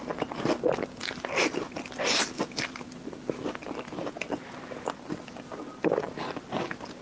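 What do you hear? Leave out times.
Close-miked eating sounds: a person biting and chewing mouthfuls of Oreo-topped cream cake, with scattered soft crunches of the chocolate cookie and wet mouth clicks. A low steady hum runs underneath.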